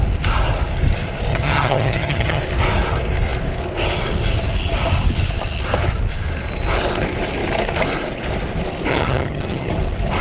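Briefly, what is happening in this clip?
Cyclocross bike ridden hard over a rough grass course, heard from the bike: a steady rumble of tyres and wind, with frequent knocks and rattles from the chain and frame over bumps.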